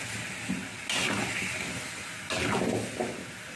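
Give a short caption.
Metal spatula scraping and knocking against a wok as chunks of chicken, potato and carrot are stir-fried.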